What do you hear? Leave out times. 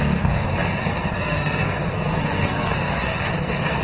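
High-pressure LPG torch burning with a steady rushing noise as it heats a steel-to-steel joint to red for brazing with copper rod.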